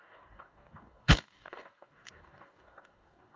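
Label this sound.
revolver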